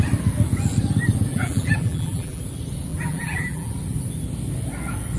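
Short bird calls in three brief clusters, over a steady low rumble.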